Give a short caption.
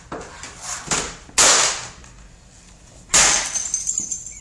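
Laptops being smashed on a concrete floor.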